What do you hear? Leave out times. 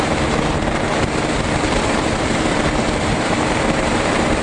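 Single-cylinder 150–160 cc motorcycle engines held at high, steady revs near top speed, with heavy wind rush on the microphone. The engine note changes abruptly in pitch and level several times.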